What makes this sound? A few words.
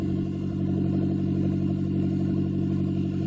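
car engine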